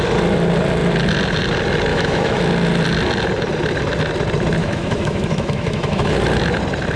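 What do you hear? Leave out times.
Go-kart engine running hard, heard from on board the kart.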